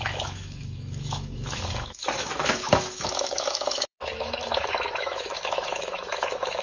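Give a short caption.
A thin stream of water pouring into an aluminium pan of grain, splashing as the pan fills.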